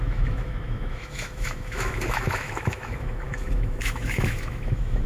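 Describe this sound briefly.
Wind rumbling on the microphone.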